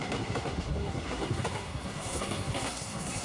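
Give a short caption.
Freight train hauled by a JR Freight EF210 'Momotaro' electric locomotive, with a long line of container wagons, passing close by, wheels clattering over the rail joints throughout.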